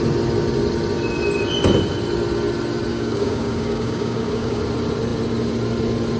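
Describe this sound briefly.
Electric motors and hydraulic pumps of a scrap aluminium hydraulic baler running with a steady hum.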